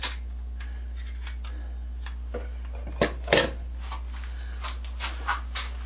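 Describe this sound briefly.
Irregular light metallic clicks and clinks of square cut nails and an electric cut nailer being handled.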